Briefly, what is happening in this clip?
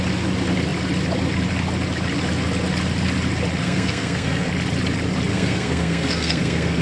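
A boat's motor running steadily, a constant low hum.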